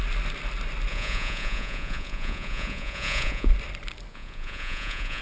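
Hiss of edges scraping and sliding over packed snow during a run, swelling in surges. Wind rumbles on the microphone underneath, and there is a single sharp knock about three and a half seconds in.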